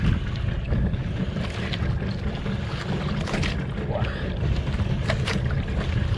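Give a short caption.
Wind rumbling on the microphone and sea water around a small outrigger fishing boat, with a few short clicks and knocks scattered through.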